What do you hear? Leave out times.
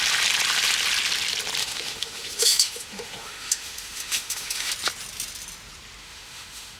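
Water poured from an aluminium pot through a wire-mesh strainer, splashing onto concrete: the cooking water drained off parboiled chicken wings.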